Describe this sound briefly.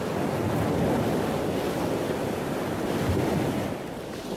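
Ocean surf.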